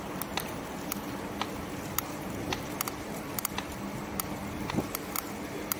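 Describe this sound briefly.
E-bike riding along a city street.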